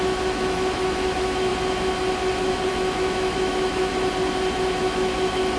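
A steady machine hum held at one pitch with overtones, over a faint hiss.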